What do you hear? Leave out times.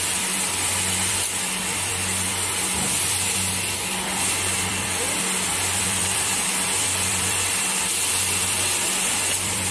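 A ZKS-2 granule vacuum loader running, a steady loud rushing whir of its suction as the lance draws granules up the hose.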